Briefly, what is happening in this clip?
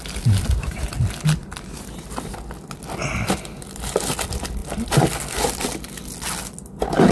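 Cardboard box being opened and handled, scraping and clicking, as the plastic-bagged parts of a motorbike phone mount slide out with crinkling plastic.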